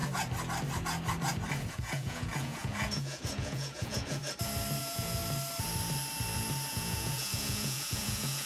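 A hacksaw and then a metal file working a small aluminium block in quick back-and-forth strokes. A little over four and a half seconds in, a rotary tool takes over with a steady high whine, drilling through the aluminium.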